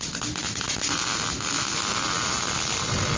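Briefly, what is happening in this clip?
MIG welding arc, .035 wire under 75/25 argon–CO2 gas, crackling and hissing steadily as a bead is run on a T-joint.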